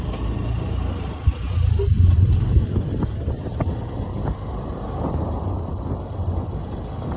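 Honda motorcycle engine running as the bike rides off along the street, getting louder about one and a half seconds in as it picks up speed, over a steady rush of road and wind noise.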